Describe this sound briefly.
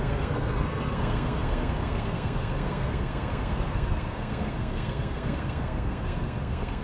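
Metro train running: a steady, loud low rumble.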